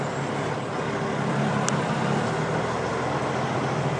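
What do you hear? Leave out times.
Steady drone of a truck driving at highway speed, heard from inside the cab: a low engine hum over road and wind noise.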